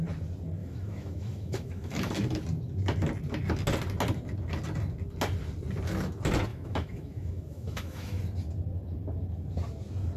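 A run of sharp clicks and knocks, thickest between about one and a half and six and a half seconds in, over a steady low hum.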